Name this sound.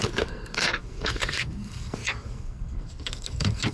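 foil tape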